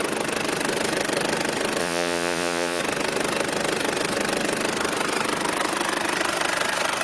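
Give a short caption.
Mitsubishi Pajero's 2.8-litre four-cylinder turbo-diesel idling with a steady diesel clatter, heard close up in the open engine bay.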